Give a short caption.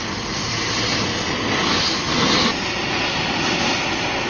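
Oxy-acetylene torch hissing steadily as it heats a rust-seized steel door hinge.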